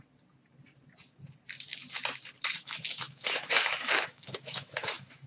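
Crinkling and rustling of a trading-card pack and its cards being handled: a dense run of scratchy crackles that starts about one and a half seconds in and stops about three and a half seconds later.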